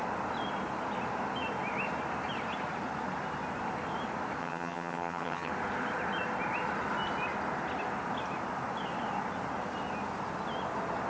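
Outdoor evening ambience: a steady, even hum, like distant traffic, with many short, high chirps scattered through it.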